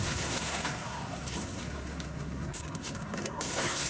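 A hooked pink salmon splashing at the water's surface alongside the boat, over the steady hum of the boat's engine.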